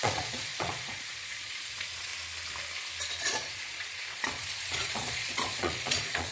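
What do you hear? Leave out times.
Boiled eggs frying in hot oil in a kadai, sizzling steadily, with repeated light knocks and scrapes of a spoon against the pan as the eggs are stirred and turned.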